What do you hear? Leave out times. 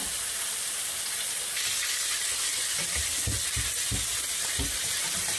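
Chicken breasts frying in hot oil in a non-stick pan.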